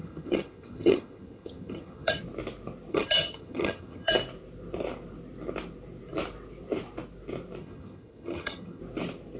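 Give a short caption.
Crunchy chewing and biting of chana chatpate, a snack with dry Wai Wai noodles and fried nimki, as a run of crackly crunches.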